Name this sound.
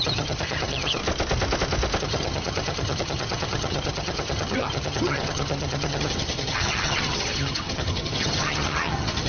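gunfire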